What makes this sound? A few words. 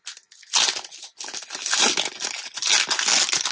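card pack wrapper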